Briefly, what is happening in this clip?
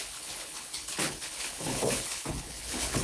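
Foil fringe curtain rustling and crinkling in irregular bursts as it is handled and hung up, with occasional light taps.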